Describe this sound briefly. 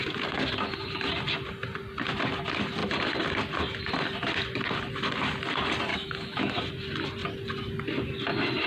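Paper rustling and scraping against the plastic parts of an open inkjet printer as a folded, pointed sheet is pushed down through the paper path to clear dust and grit from the feed roller: irregular small clicks and scratches over a steady faint hum.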